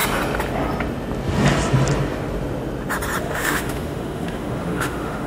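Felt-tip marker writing a word by hand on paper: faint scratching strokes, coming in short runs with brief pauses between them.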